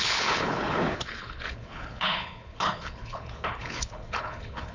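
Oxy-acetylene cutting torch hissing steadily as it bevel-cuts steel plate, shutting off about half a second in. Then a scattering of sharp metallic clinks and taps.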